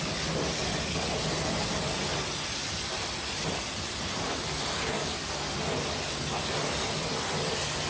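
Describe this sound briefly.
Car-wash pressure washer's foam lance spraying snow foam onto a car body: a steady hiss of spray.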